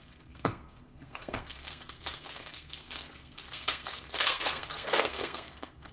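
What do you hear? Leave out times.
Cellophane wrappers of trading-card packs crinkling as the packs are handled.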